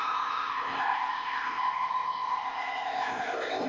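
A woman's voice holds one long high note, then slides down in pitch near the end, over a crowd cheering.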